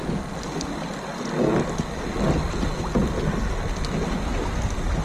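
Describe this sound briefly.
Water lapping around a kayak while wind buffets the microphone, with a few faint small knocks.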